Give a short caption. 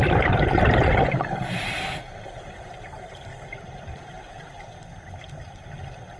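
Scuba diver breathing through a regulator underwater.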